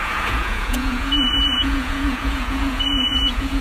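Nissan Skyline GT-R R32's starter motor cranking its RB26 twin-turbo straight-six slowly and weakly, a wavering whine that rises and falls about twice a second without the engine catching. The weak cranking is the sign of trouble inside the engine, which had suddenly blown. A short high beep repeats about every second and a half.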